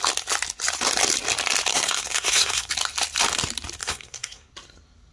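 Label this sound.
card pack wrapper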